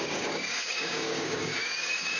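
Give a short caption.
A handheld power tool running continuously, its high motor whine wavering slightly in pitch as it is worked.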